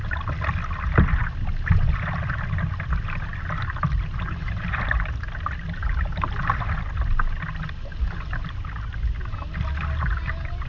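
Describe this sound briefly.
Kayak paddle strokes dipping into the water and dripping, with water trickling and splashing around a plastic kayak hull, over a low steady rumble.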